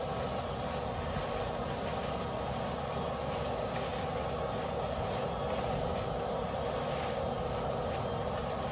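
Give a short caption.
Dryer-vent cleaning equipment running steadily: a constant motor drone with a rushing noise and a steady hum, unchanging throughout.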